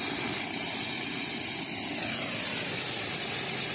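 A steady engine-like drone of machinery running without a break, with an even hiss over it.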